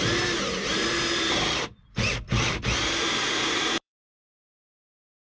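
Einhell cordless drill turning a hole saw through the van floor. It runs steadily for about two seconds, stops, gives two short bursts, runs again, then cuts off suddenly about four seconds in.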